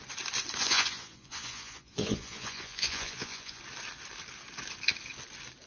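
Plastic bubble-wrap bag crinkling and rustling as hands dig pieces out of it. A sudden knock comes about one and a half seconds in, and metal brooches clink as they drop onto a pile near the end.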